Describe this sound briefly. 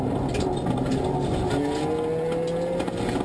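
Ford Fiesta ST rally car's engine heard from inside the cabin, running hard on a gravel stage, its pitch climbing and falling back several times, over a steady rush of road noise.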